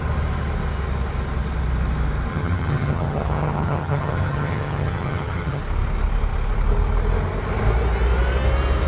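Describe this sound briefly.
Classic diesel trucks pulling out and driving past, their engines running steadily under load.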